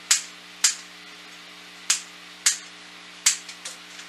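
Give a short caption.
Kitchen scissors snipping bread into cubes.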